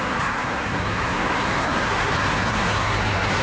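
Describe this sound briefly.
Road traffic: a steady rush of passing cars' tyres and engines.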